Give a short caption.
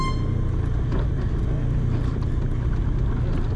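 Side-by-side UTV engine running steadily with drivetrain and tyre noise as it drives over a rocky dirt wash, a loud, even low rumble heard from on board.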